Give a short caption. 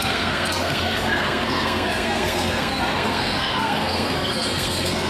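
Basketballs bouncing on a hardwood gym floor amid steady crowd chatter, all echoing in a large hall.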